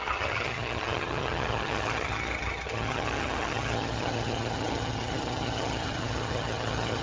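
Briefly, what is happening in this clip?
Four-cylinder diesel engine running at idle.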